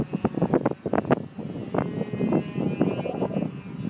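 Ultra Stick RC model airplane's motor running as it flies overhead, with strong gusty wind buffeting the microphone.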